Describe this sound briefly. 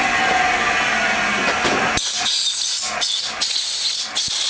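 Milling machine spindle running as a shortened drill bores a port hole into an aluminium cylinder head, a steady machine sound with a whine.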